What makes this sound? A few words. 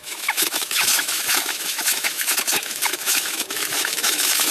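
bubble wrap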